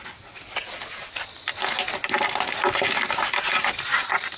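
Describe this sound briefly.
Earth being packed around a newly set bamboo fence post with a wooden tamping pole.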